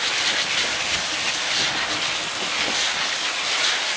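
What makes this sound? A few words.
water spray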